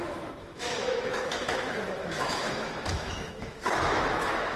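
Badminton hall sounds between rallies: scattered taps and knocks, a few short high squeaks, and one loud thump about four seconds in, all echoing in a large sports hall.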